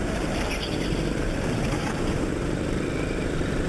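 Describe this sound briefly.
Racing kart's engine running hard, heard from a camera mounted on the kart, with the engine note rising and falling slightly through the corners; other karts' engines run close by.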